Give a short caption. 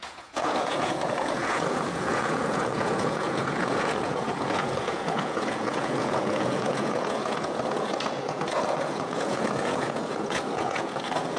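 Skateboard wheels rolling on smooth concrete, a steady rumble dotted with frequent small clicks and knocks.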